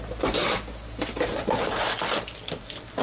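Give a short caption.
Plastic wrapping and foil packs of a 2019 Panini Certified football box being torn open and crinkled, with scattered taps and clicks as the box, packs and cards are handled.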